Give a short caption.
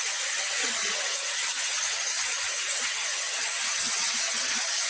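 Compressed air hissing from a pneumatic robot's valves and tubing.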